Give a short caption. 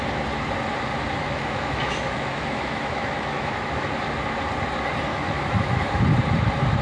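Diesel regional train idling at the platform: a steady engine hum with a faint high whine.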